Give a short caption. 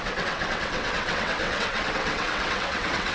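Steam locomotive 35028 Clan Line, a rebuilt Bulleid Merchant Navy class three-cylinder Pacific, running through the station at the head of a train of Pullman coaches.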